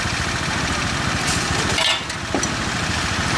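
Hot oil sizzling steadily in a large wok of deep-frying battered food, with a sharp metallic clatter a little past halfway as steel tongs are set down on a wire draining basket.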